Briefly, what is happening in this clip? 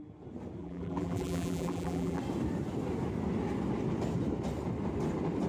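Indian suburban electric (EMU) local train running at speed, heard from its open doorway.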